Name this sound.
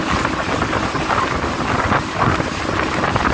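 boat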